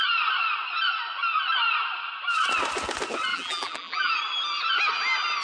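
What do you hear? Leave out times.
A flock of gulls calling: many overlapping short, falling cries.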